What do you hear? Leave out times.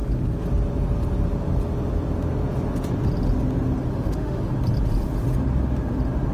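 Car pulling away from a standstill and driving on, heard from inside the cabin.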